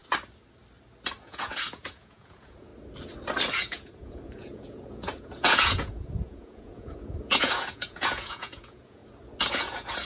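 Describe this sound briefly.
A cheap plastic fingerboard clacking and scraping against plastic skatepark ramps and ledges during hand-slap tricks. About a dozen irregular sounds.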